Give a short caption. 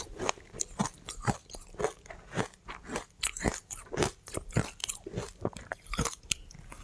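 Refrozen shaved ice being bitten and chewed close to the microphone: a dense, irregular run of sharp crunches and crackles.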